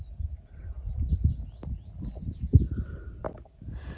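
Outdoor ambience: an irregular low rumble on the microphone, with faint, short bird chirps and a brief call about three seconds in. A few sharp knocks can also be heard.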